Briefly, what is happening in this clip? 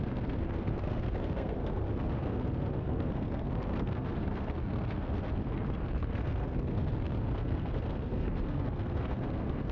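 Steady wind rush on the microphone of a Can-Am Ryker 900 three-wheeler riding at speed.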